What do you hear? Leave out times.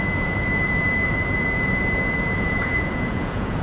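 Steady, even rumbling noise with no rise or fall.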